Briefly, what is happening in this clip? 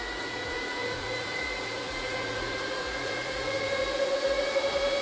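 Bitmain Antminer S19j Pro's cooling fans spinning up after power-on: a loud whir with a whine that rises steadily in pitch as the fans speed up.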